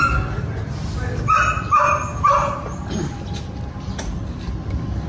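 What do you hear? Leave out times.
German Shepherd giving short, high-pitched whining cries in quick runs.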